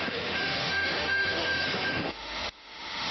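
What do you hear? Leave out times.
Diesel-hauled trains.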